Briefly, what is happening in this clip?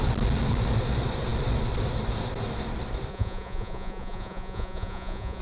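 Wind rushing over an on-board camera microphone on a Yamaha NMAX 155 scooter cruising at about 90 to 97 km/h, with the scooter's engine running steadily underneath.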